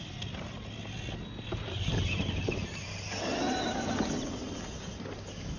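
Electric radio-controlled truck driving over dirt and sand: motor and drivetrain running, with scattered small clicks from the tyres and chassis.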